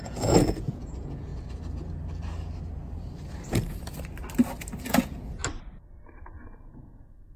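Metal jangling of a dog's collar hardware in a few sharp clicks and jingles, over a steady low hum that drops away about five and a half seconds in.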